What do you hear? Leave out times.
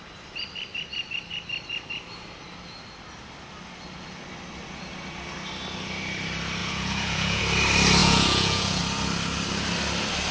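Road traffic passing close by.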